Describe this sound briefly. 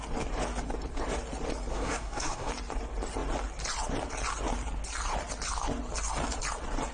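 Frozen shaved-ice chunks being bitten and chewed close to a clip-on microphone: a dense run of crisp crunches and crackles, with many sharp snaps as pieces break off.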